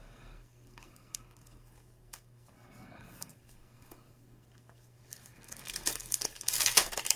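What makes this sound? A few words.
card pack wrapper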